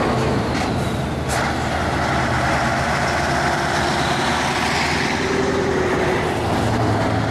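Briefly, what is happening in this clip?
Vintage diesel trucks driving past one after another, their engines running under load.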